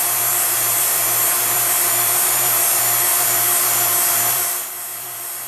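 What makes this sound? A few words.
vacuum pump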